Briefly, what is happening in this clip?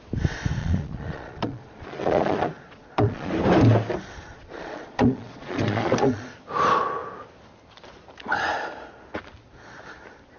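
A heavy log being heaved and slid onto a pickup truck's tailgate by hand: scraping of wood on the truck bed, dull thumps and several sharp knocks.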